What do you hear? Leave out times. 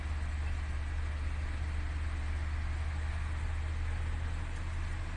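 Steady engine drone and road noise inside a moving vehicle's cabin, with a strong low hum.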